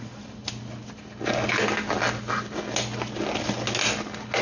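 Scattered light clicks and taps with some rustling from gloved hands handling things on a workbench, busier in the second half, over a faint steady hum.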